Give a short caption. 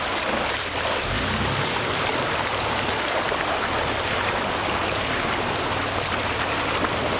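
Jeep Wrangler engine running as the Jeeps wade through a shallow creek, with water sloshing around the wheels.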